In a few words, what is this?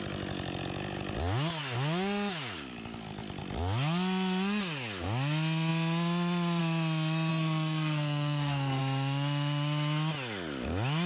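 chainsaw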